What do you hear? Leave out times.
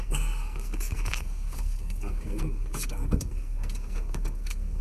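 Truck driving slowly over a rough, washed-out dirt track.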